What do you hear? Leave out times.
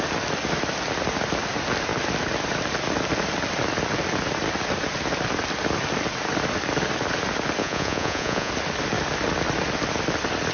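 Heavy rain falling steadily on forest foliage and a tent, a dense even hiss.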